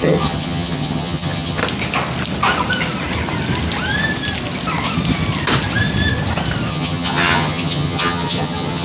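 Heavy rain with hail: a steady hiss of rain, with sharp knocks every second or two as hailstones strike hard surfaces, the loudest just after the start.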